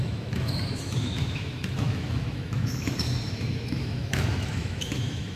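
Basketballs bouncing on a hardwood gym court, with sneakers squeaking in short high chirps and a louder bang about four and a half seconds in. Voices murmur in the background.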